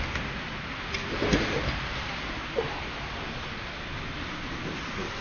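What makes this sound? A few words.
model train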